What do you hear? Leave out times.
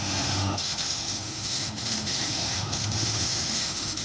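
Kazumi SUM 328 backpack brush cutter engine running hard, its pitch rising and falling as the throttle is worked. The spinning blade scrapes and grinds against concrete pavement throughout, throwing sparks.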